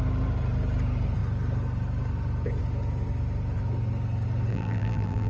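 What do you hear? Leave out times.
A vehicle's engine running with a steady low hum as it drives along.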